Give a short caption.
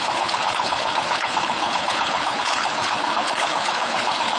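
Concrete mixer running with its drum turning: a steady mechanical noise with a fast, even pulsing.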